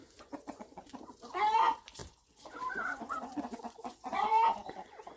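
Chickens clucking, with two louder, longer calls, one about one and a half seconds in and one near the end.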